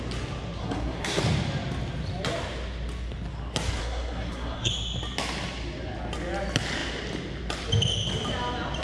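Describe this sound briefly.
A badminton rally in a large gym.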